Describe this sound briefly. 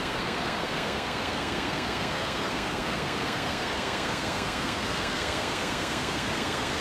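Waterfall pouring over a rock ledge into a rocky mountain stream.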